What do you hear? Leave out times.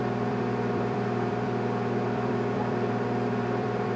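Sharp household microwave oven running: a steady mains hum with noise from the oven over it.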